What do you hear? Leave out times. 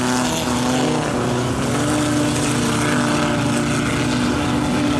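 Engines of several compact dirt-track race cars running laps, the engine note rising and falling over and over as the cars pass and power through the turns.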